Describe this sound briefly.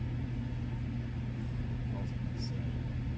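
Steady low hum of engine and road noise heard from inside a moving car's cabin.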